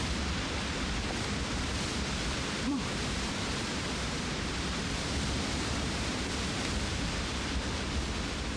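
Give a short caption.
A large waterfall rushing: a steady, dense hiss of falling water.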